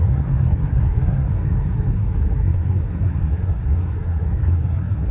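Car interior noise while driving: a steady low rumble of engine and road noise heard inside the cabin.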